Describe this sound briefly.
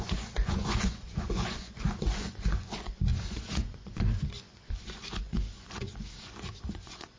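Bread dough being mixed and kneaded by hand in a wooden bowl: irregular squishing and slapping as the flour and liquid come together.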